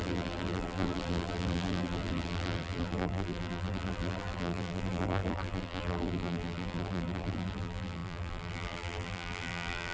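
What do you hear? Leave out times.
Dirt bike engine running under way on a paved road, with wind rushing over a helmet-mounted microphone.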